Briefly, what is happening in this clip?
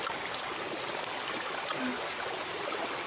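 Steady rushing of a small stream running over rocks.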